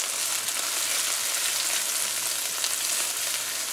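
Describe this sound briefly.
Onions, scallions and celery sizzling in hot oil in a frying pan while being stirred with a silicone spatula.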